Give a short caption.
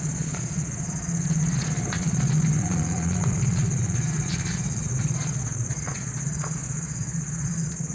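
Night insects chirring in a continuous, steady high-pitched drone, with a low hum underneath and scattered faint taps and rustles.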